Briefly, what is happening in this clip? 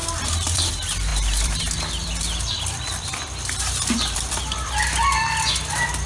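Pekin ducklings peeping and pecking at seed in an aluminium bowl.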